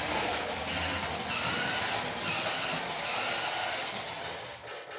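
Remote-control VTech Switch & Go Dinos toy car driving across a hardwood floor in its dinosaur form: its small electric drive motor and gears whine continuously, the pitch sliding up and down as it moves.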